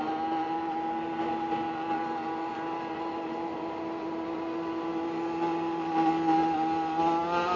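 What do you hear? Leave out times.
Radio-controlled speedboat's motor running at high revs as a steady, high buzz.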